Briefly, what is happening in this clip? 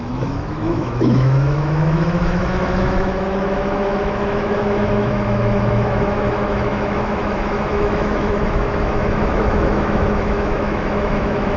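Electric bike motor whining as the rider pulls away.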